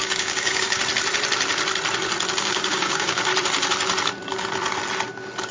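Hand wire whisk beating egg, sugar and oil in a glass bowl, its tines clicking rapidly and evenly against the glass. The beating stops a little past three and a half seconds in and starts again briefly near the end.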